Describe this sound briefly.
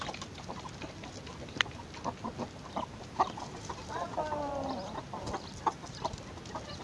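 Domestic chickens and roosters clucking at short, irregular intervals.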